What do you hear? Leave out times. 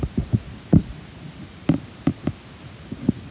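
Handling noise from a phone or tablet being adjusted in its stand.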